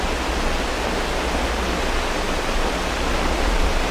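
Steady hiss with a low hum underneath: the background noise of an old 16 mm film soundtrack.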